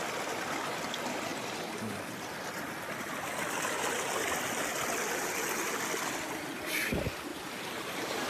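Shallow river running over rocks, a steady rush of flowing water, with a brief thump about three-quarters of the way through.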